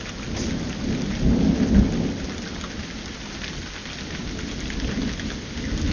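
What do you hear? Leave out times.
Steady rain hissing throughout, with scattered drips tapping.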